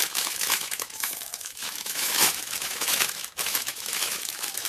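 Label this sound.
plastic bag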